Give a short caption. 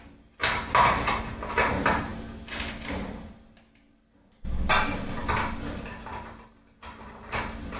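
Biscuits being handled and laid into a dessert box: bursts of clicks, taps and rustling in clusters.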